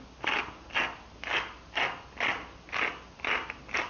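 Hand-twisted salt mill grinding salt crystals, a gritty crunch about twice a second with each turn of the mill.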